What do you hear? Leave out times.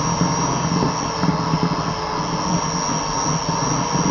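Electric hand mixer running steadily with a high whine, its beaters churning flour into a crumbly dough of creamed fat and sugar.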